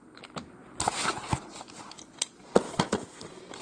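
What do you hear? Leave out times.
A paper mailer being torn open and crinkled, with the plastic DVD case slid out of it.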